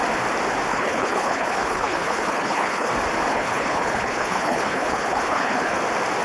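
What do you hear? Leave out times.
Shallow, stony river water rushing steadily over rocks.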